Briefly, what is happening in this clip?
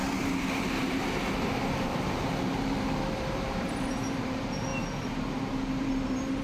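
JR East KiHa E200 series-hybrid railcar, two cars, pulling into the platform.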